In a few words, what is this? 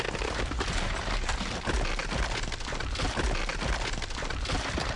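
crackling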